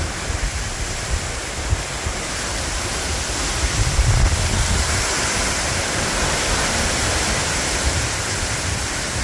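Gusty storm wind rushing through palm fronds and trees, a steady hiss that swells about three seconds in, with low rumbling wind buffeting on the microphone.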